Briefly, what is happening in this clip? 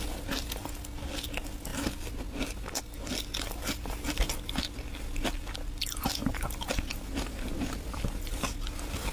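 Bites and chewing crunches of a frozen block of matcha shaved ice, a dense, continuous run of sharp crackly crunches.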